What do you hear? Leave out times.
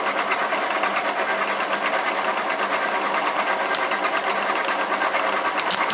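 Milling machine spindle turning a large metal step drill bit as it is forced down into a 7075 aluminium plate.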